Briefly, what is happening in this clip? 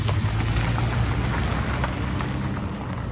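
SUV driving past on a gravel road.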